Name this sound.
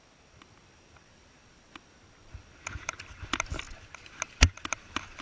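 fish splashing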